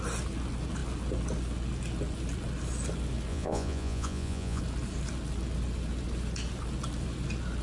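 Close-up eating sounds: chopsticks clicking lightly on a plate, wet chewing, a single knock a little past three and a half seconds in, and a slurp of glass noodles near the end, over a steady low hum.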